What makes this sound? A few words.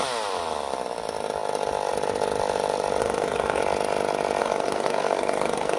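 chainsaw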